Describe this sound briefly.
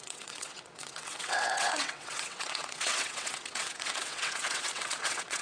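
Clear plastic bag and printed plastic wrapper crinkling and crackling as hands pull them open.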